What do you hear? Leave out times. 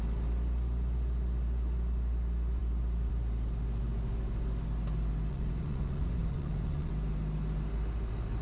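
Toyota Land Cruiser BJ73's 13B-T four-cylinder turbodiesel running steadily while driving, a low drone.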